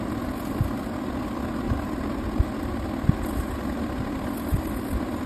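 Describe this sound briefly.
A steady low mechanical hum with a handful of faint clicks scattered through it.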